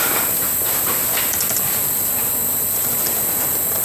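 A few laptop keyboard keystrokes, a quick burst of light clicks about one and a half seconds in and one more later, over a steady hiss.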